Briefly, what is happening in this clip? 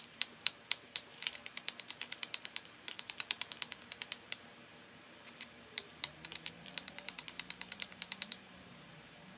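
A small hammerstone tapping and scraping along the edge of a Flint Ridge flint biface, making many quick, sharp stone-on-stone clicks.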